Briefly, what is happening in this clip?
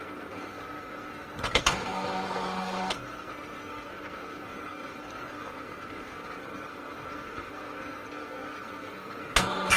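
Metal lathe running through a screw-cutting pass. Three spells of louder gear whine each start with a clunk.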